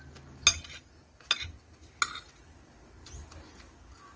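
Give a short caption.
Metal spoon clinking and scraping against a plate while scooping up rice and curry.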